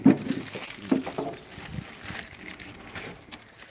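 A large cardboard shipping box being handled: cardboard scraping and rustling, with a sharp knock about a third of a second in and a few lighter knocks soon after.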